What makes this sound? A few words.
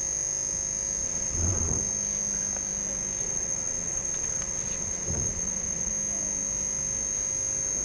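PA system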